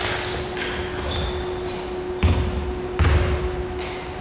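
Basketball bouncing on a hardwood gym floor, with two loud bounces about two and a half and three seconds in, and a few short high squeaks of shoes on the floor near the start. A faint steady hum runs underneath.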